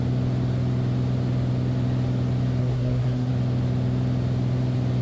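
Beechcraft Bonanza's piston engine and propeller droning steadily in flight, heard inside the cabin, a low hum that holds one pitch with no change in power.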